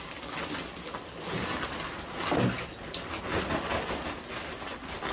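Potting soil pouring out of a large plastic bag into a raised planter bed, with the bag rustling and crinkling as it is tipped and shaken, and one louder rustle or thump about two and a half seconds in.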